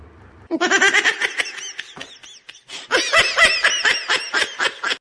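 A child laughing in two quick bouts of rapid giggling pulses, the second louder. It cuts off abruptly near the end.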